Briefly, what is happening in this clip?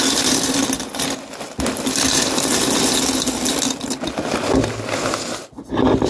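Corn flakes poured from a plastic cereal bag liner into a bowl: the bag crinkling and the dry flakes rattling and rustling in several bursts, with brief pauses between them.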